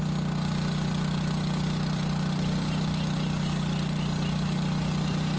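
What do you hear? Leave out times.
Six-rotor crop-spraying drone flying close by, its propellers making a loud, steady hum with a low buzzing tone.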